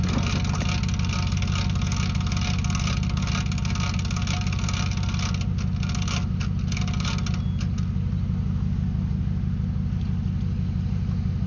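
Pickup truck engine idling steadily, with a few sharp clicks between about five and a half and seven and a half seconds in.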